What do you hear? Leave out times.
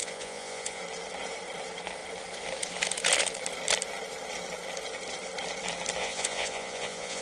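Steady hum and rattle from a rear-facing Cycliq bike camera on a road bike.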